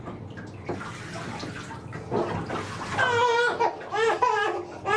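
Water splashing in a bathtub as a small child is bathed. About three seconds in, the child starts crying in loud, high, wavering wails.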